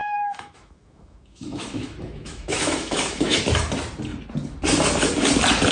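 A cat gives one meow, rising then falling in pitch. From about one and a half seconds in comes a rapid clatter of its paws scrabbling and running on a hard floor, loudest near the end as it dashes.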